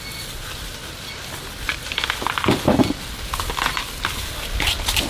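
Stiff husk sheaths being torn and stripped off fresh bamboo shoots by hand: irregular crackling and tearing snaps that start about two seconds in, loudest around the three-second mark, with more near the end.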